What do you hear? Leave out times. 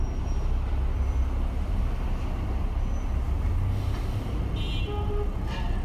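City road traffic, with a steady low rumble of car engines and tyres from a slow-moving queue.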